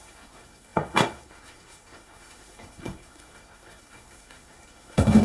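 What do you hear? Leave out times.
Wooden spatula stirring a thick cream sauce in a frying pan.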